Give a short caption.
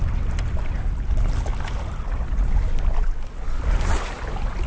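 Wind buffeting the microphone as a steady low rumble, with small waves washing on a rocky shore.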